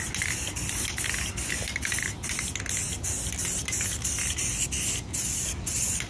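Aerosol spray-paint can hissing in a string of short bursts, each a second or less, with brief gaps between them.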